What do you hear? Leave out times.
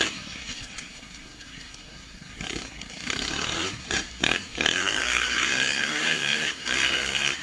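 Dirt bike engine under way, repeatedly revving up through the gears and dropping back as it shifts and accelerates along the trail.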